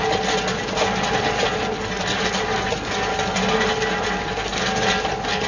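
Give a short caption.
Solid tube ice from a tube ice machine's outlet clattering as it drops into a bin, a dense, irregular rattle of many small knocks. Under it the machine runs with a steady hum.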